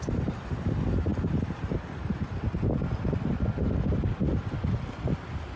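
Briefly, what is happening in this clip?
Wind buffeting the microphone in uneven gusts: a low rumble that keeps rising and falling.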